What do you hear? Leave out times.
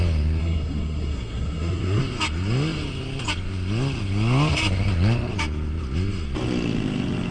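Sport motorcycle engine revved up and down over and over.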